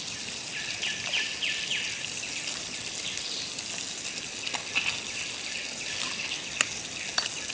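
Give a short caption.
Food frying in a pan.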